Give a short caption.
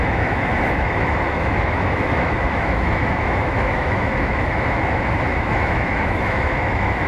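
JR West 223 series electric train running along the track, heard from inside just behind the cab: a steady, unbroken rumble of the wheels on the rails, with a constant high-pitched tone over it.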